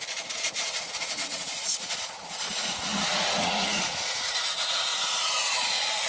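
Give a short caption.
A knife sawing and scraping along the edge of a glued foam boat hull, trimming off squeezed-out excess, with repeated squeaky strokes that fall in pitch.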